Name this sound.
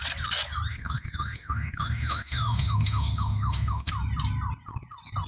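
chirping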